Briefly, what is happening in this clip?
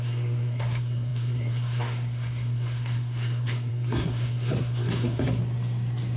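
Light taps, clicks and scrapes of a paintbrush knocking dust off the metal chassis, cables and circuit boards inside an opened CRT monitor.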